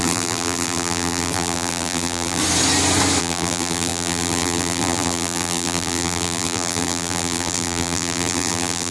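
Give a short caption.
Badger B600 concrete shredder running under load while shredding concrete with rebar.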